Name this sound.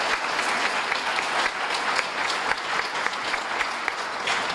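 applause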